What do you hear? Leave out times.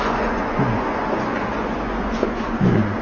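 A person biting into and chewing a s'more of graham crackers, marshmallow and chocolate close to the microphone.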